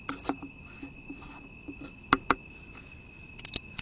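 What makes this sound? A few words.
coffee tool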